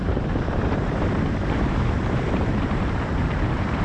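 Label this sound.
motorcycle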